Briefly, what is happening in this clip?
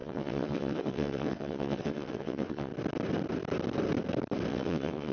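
KTM 250 Adventure's single-cylinder engine running at a steady cruise, buried in heavy wind rush on the microphone.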